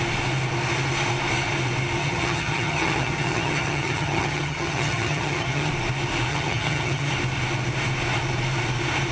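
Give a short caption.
Aircraft engines running on an aircraft carrier's flight deck ahead of catapult launches.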